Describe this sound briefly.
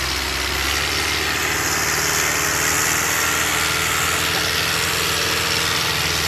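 Diesel tractor engines working hard under load, hauling a log-laden trailer up out of mud.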